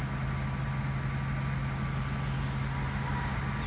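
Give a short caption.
A steady low mechanical hum, unchanging throughout.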